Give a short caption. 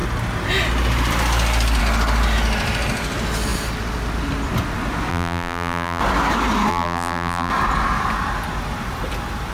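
Car on the move, heard from inside: a steady rush of road and wind noise.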